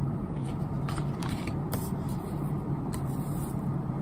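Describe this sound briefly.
Tarot cards being shuffled and handled: faint, scattered flicks and swishes of the cards, over a steady low hum.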